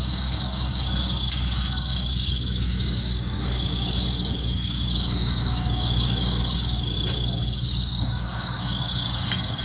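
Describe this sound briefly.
Insects in the surrounding grass chirring in repeated pulsing trills, high in pitch and continuous, over a low steady background hum.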